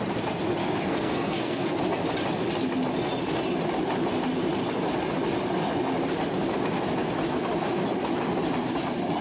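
Passenger coaches of a train rolling past close by, steel wheels clattering and clicking on the rails in a loud, steady run.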